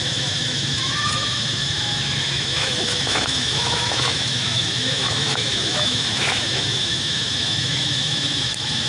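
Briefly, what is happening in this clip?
Steady, high-pitched drone of insects calling in chorus, with scattered crackles of dry leaves as a monkey forages in the leaf litter.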